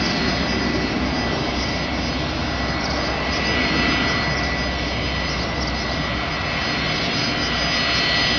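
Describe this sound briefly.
Jet airliner engines running on the airfield.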